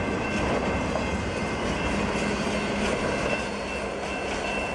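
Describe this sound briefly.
Double-stack container freight train rolling past, the wheels clattering on the rails.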